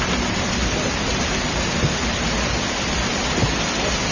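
Steady hiss of rain falling, with two faint knocks about two and three and a half seconds in.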